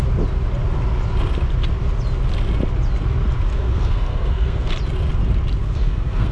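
Steady rumble of a motorbike and the city traffic around it, heard from the moving bike, with a few faint short high chirps.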